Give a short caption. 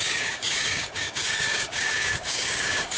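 Steel turning tool cutting into a large log spinning on a wood lathe: a continuous rasping scrape of steel on wood.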